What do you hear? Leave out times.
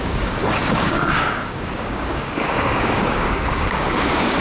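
Small waves washing up and draining back on a sandy shore, with wind across the microphone.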